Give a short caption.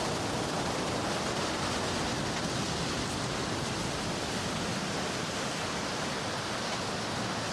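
Ocean surf washing onto the beach.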